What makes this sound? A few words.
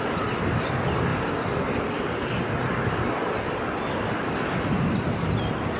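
bird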